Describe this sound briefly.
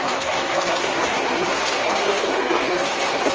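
Meter-gauge intercity passenger train's PT INKA coaches rolling past close at speed, wheels clacking steadily over rail joints.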